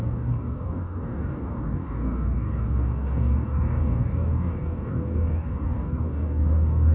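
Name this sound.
room noise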